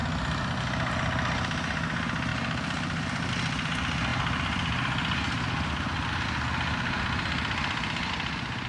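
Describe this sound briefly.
A steady low drone like an engine running in the distance.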